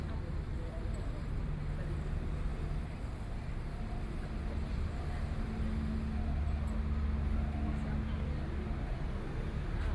ZhongJi Park, Taipei City - Afternoon sitting in the park
Afternoon sitting in the park, Traffic Sound, Sunny weather
Binaural recordings, Please turn up the volume a little
Zoom H4n+ Soundman OKM II